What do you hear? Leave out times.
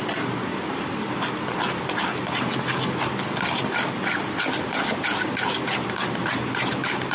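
Thick mango batter being beaten and mixed by hand in a bowl.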